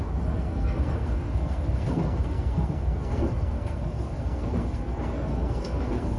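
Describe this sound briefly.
E233-1000 series electric train running along the track: a steady rumble of wheels on rails, with scattered sharp clicks from the rail joints.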